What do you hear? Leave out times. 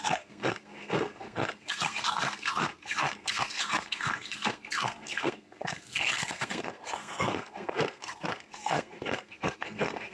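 Close-up crunching as a hard, pink, corn-cob-shaped treat is bitten and chewed, a dense run of sharp cracks that goes on without a break.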